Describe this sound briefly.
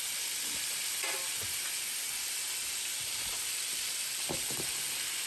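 Battered chicken wings deep-frying in a saucepan of hot oil, a steady sizzle.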